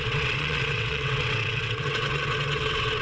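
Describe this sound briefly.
Engine of a small caged race car running steadily, heard from on board.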